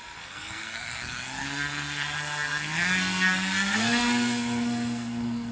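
Giant-scale RC plane's 50cc Rimfire brushless electric motor and propeller spooling up for takeoff, the whine rising in steps as the throttle is pushed forward, about a half, two and a half and three and a half seconds in, then holding at full power on the takeoff roll.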